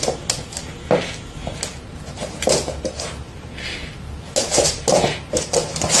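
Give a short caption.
A corgi puppy playing with a hollow plastic treat ball on a wooden floor.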